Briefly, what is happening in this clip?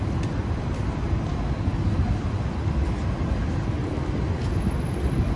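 City street traffic noise: a steady low rumble of passing vehicles, with a few faint clicks.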